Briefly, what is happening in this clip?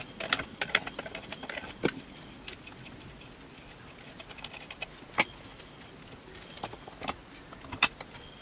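Metal hand tools and steel brake parts knocking and clanking on a workbench as a classic Mini's rear hub and brake back plate are unbolted from the radius arm.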